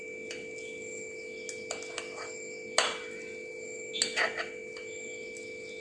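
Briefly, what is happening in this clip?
A metal spoon scraping and tapping against a glass bowl while potato masala is scooped out: a few faint, scattered clicks.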